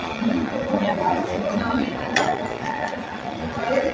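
Chatter of voices in a large room, with a china clink about two and a half seconds in.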